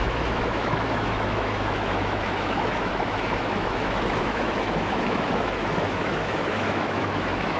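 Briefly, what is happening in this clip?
Shallow freestone stream rushing steadily over rocks and riffles.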